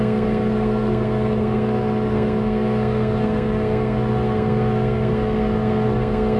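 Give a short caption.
Powered parachute's engine and propeller running steadily in flight: a loud, even drone that holds one pitch.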